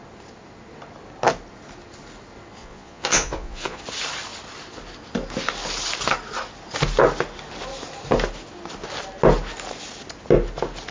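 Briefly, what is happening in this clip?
A stack of folded paper signatures being handled on a wooden table.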